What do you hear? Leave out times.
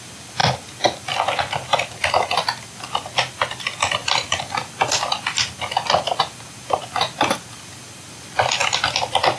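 Typing on a computer keyboard.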